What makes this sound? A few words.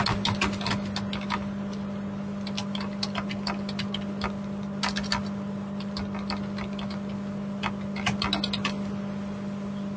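computer keyboard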